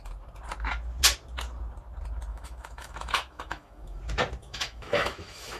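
Light, scattered clicks and knocks as a 7mm socket unbolts a motorcycle's front sprocket cover and the cover is lifted off, with one sharper click about a second in.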